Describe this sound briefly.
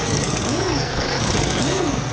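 Heavy truck engine running steadily.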